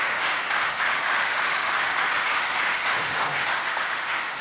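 Audience applauding, many hands clapping at once, fading near the end.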